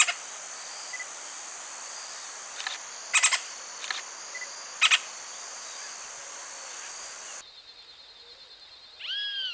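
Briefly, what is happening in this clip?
Wild bird sounds in several clips. First a male chestnut-bellied seed finch (curió) sings a long run of quick whistled notes.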